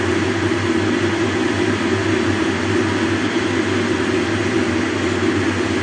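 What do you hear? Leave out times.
Steady hum of a running fan motor, with a constant whir and a few fixed tones.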